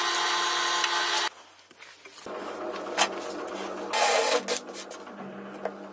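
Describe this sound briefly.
A file rasping against the edge of a hole in a metal plate in quick strokes.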